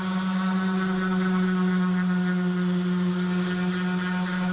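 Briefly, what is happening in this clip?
Makita random orbital sander running steadily on plywood, a constant hum with a ring of higher overtones.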